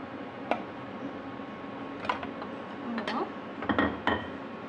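Metal clinks and taps from a stainless steel puttu tube and utensils against a plate as steamed puttu is pushed out. There is one sharp click about half a second in, then a cluster of clinks from about two seconds in, over a steady hiss.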